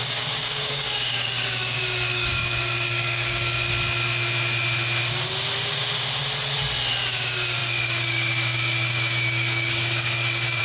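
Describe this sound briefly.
Slugger magnetic drill running an annular cutter through steel plate.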